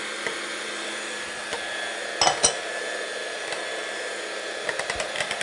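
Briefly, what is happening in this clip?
Electric mixer running steadily, beating a ricotta cheesecake filling of ricotta, eggs and sugar.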